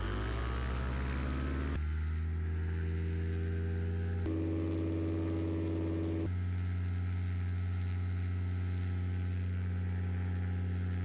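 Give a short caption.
Miniplane paramotor's Top 80 two-stroke single-cylinder engine and propeller running at high throttle, with the pitch jumping abruptly a few times.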